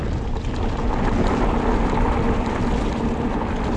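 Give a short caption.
Wind buffeting the microphone and tyres rumbling over a leaf-strewn dirt track as a loaded bicycle rolls fast downhill.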